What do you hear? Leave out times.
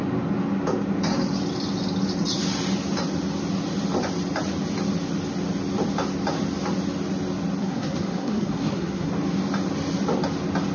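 Gas wok burners running with a steady low rumble while vegetables and noodles sizzle in two woks. Steel ladles scrape and clank against the woks as they are stir-fried.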